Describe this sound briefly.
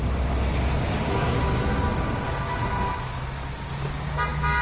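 Street traffic heard from a bicycle.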